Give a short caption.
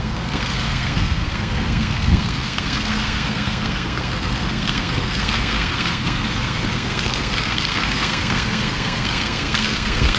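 City street ambience at night.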